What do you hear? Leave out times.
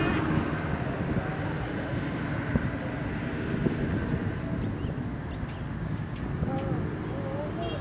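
Radio-controlled model airplane's motor buzzing as it flies around overhead, its pitch shifting up and down as it passes.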